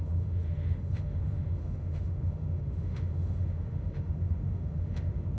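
Steady low background rumble with a few faint, soft ticks scattered through it.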